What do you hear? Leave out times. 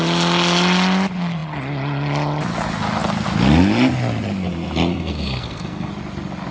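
Mitsubishi Lancer Evolution rally car's turbocharged four-cylinder engine accelerating hard.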